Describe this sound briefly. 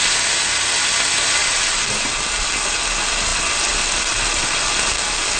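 A thin slice of Sendai beef sizzling steadily on a hot grill plate.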